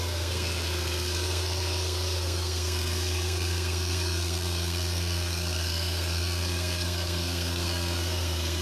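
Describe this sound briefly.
Challenger MT765C rubber-tracked tractor's 360 hp diesel engine running steadily under heavy load while pulling a land leveller heaped with soil.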